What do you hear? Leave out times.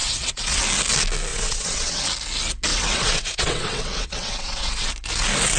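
Velcro hook-and-loop strips being peeled apart, long crisp ripping tears.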